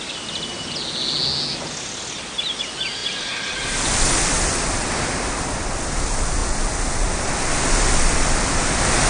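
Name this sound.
wind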